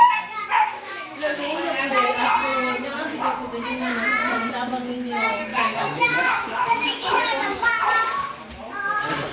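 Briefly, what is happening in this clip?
Several people chatting at once, with children's voices among them and a few short clicks, over a faint steady hum.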